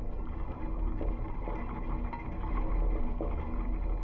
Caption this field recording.
small cemetery, fallen metallic cross, magnetic contact microphones